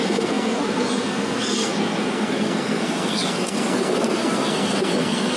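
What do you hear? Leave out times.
Rose-ringed parakeets giving short, sharp high calls in scattered bursts, over a steady background hum.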